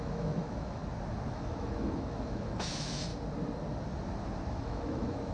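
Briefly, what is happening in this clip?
Automatic powder coating booth running: the steady rushing noise of the booth's air handling and the compressed-air powder spray gun.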